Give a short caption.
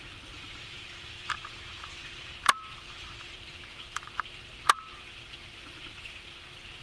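Steady background hiss with a faint low hum, broken by several sharp clicks.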